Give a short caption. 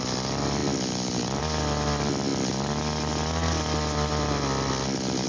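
Komatsu 26 cc two-stroke brush-cutter engine running, its speed stepping up and down. A few times the pitch drops sharply and recovers. The stumbling is typical of a slightly lean carburettor, which the seller says probably just needs a little adjusting.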